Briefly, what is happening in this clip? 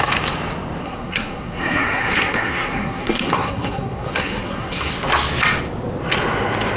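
Small-room ambience: a low steady rumble under a string of irregular small clicks, knocks and rustles of someone pottering about handling objects.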